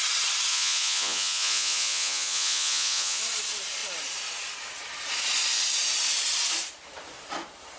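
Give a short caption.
Metropolitan Railway No. 1, an E class 0-4-4T steam tank engine, hissing loudly as steam vents from its open cylinder drain cocks while it moves slowly along.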